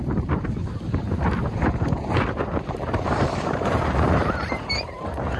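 Wind buffeting the microphone, a loud steady rumble, over small waves washing onto a sandy shore.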